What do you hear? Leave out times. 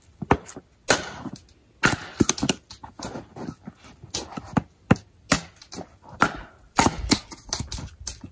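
Small axe splitting firewood into kindling on a chopping stump.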